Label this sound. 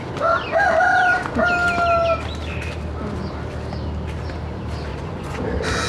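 rooster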